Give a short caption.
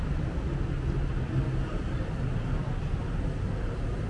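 Steady rumble of dense city road traffic, car and bus engines running and passing.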